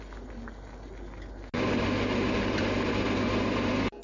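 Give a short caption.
Water boiling in a glass pot of spaghetti: a faint simmer with a few light clicks of a metal spoon against the glass.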